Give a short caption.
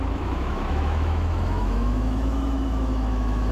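Heavy diesel earthmoving machinery running steadily.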